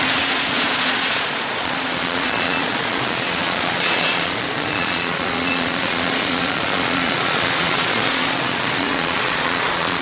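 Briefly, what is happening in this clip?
Large tracked demolition excavator working: its diesel engine running under load with a throbbing low note, over a steady hiss and scattered knocks and clatter of debris as the building is pulled apart.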